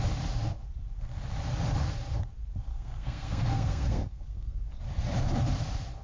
Sound effects > Objects / House appliances
Brushing cat - MS RAW
Recorded 2025 05 14 for Dare 2025-08 on the theme of friction specifically on fabrics. When my room-mate cleaned the couch from all the cat hair, by using the cat brush, I figured it might be a first recording of such an event, so I remade it. The cat hearing it and wanting attention, mic already setup, I recorded brushing the cat too. Not quite fabric yet but I'm going to count the hairball in anyway. I clamped my zoom h2n on the brush pointing towards it. Set in MS raw mode. So left is mid, right is side. To be converted to regular stereo or mono.
MS-RAW, H2n, cat, RAW, cat-brush, fur, Dare2025-08, brushing, MS, brush, Dare2025-Friction